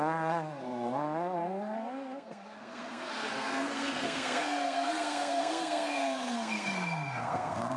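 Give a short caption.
Rally car engines at high revs on a tarmac stage, their pitch repeatedly dropping and climbing again as the cars brake, change gear and accelerate through the bends.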